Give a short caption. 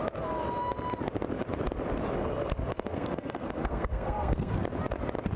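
Fireworks display: a continuous rapid volley of shells launching and bursting, with dense bangs and crackling.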